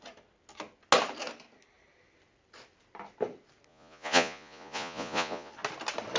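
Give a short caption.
Plastic side cover of an HP Color LaserJet Pro printer being pried loose and unclipped with a screwdriver and fingers. It makes a scattered series of sharp clicks and snaps.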